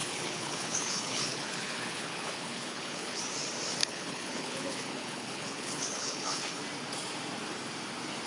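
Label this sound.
ambience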